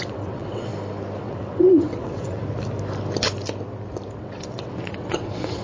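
A person biting into and chewing a soft roti john sandwich close to a clip-on microphone: small wet mouth clicks throughout, a brief hummed 'mm' about two seconds in, and a sharper smack about three and a half seconds in.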